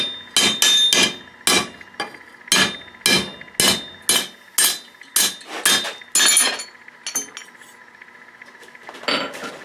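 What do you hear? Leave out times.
Hammer blows on red-hot O1 steel over the anvil's hardy, cutting the blade blank.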